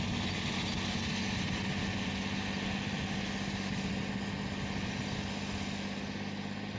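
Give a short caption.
John Deere 8520's six-cylinder diesel engine running steadily while ploughing.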